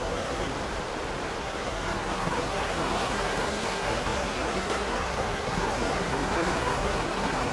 Gushan, Kaohsiung - The sound of the waves
鼓山區 (Gushan), 高雄市 (Kaohsiung City), 中華民國